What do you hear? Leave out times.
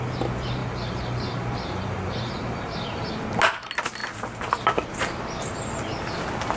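A 1095 carbon-steel chopper blade chopping through a 16D steel nail laid on a brick.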